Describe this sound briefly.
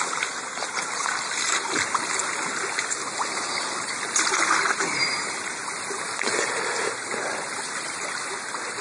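Shallow river current running over rocks: a faint, steady rush of water.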